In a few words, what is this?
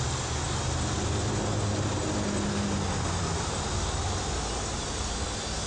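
traffic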